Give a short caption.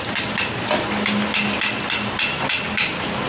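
Street-food kitchen sounds of tteokbokki cooking.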